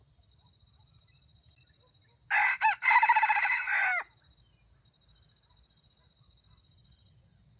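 Jungle fowl rooster crowing once, about two and a half seconds in: two short notes and then a longer held call, about a second and a half in all.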